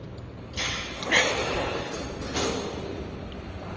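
A lifter's forceful exhalations of effort, two sharp noisy breaths about a second and a half apart, over a steady low hum.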